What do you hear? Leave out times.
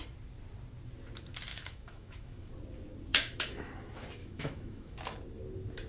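Sharp metallic clicks and knocks from a long torque wrench and socket being fitted to and tightened on VR6 cylinder head bolts, in sequence.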